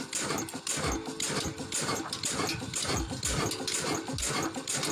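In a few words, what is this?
diesel engine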